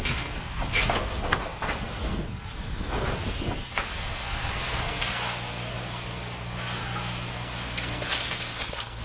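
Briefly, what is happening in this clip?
Concrete pump truck running steadily, with irregular surges and knocks as concrete is pushed through the hose into a footer trench.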